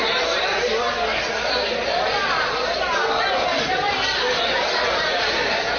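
Crowd chatter: many people talking at once in a large room, no single voice standing out.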